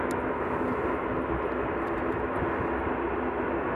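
Boeing 777-300ER's twin GE90 turbofan engines at take-off thrust on the runway: a steady, loud roar with a faint droning hum running through it.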